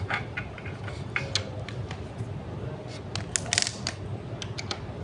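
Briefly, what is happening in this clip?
Cordless drill driver driving screws into a wooden chair frame in short bursts.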